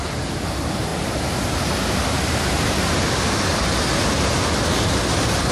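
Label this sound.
rushing water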